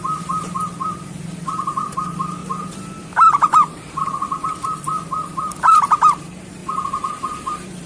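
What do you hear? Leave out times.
Zebra doves (perkutut) cooing over and over, about a dozen phrases.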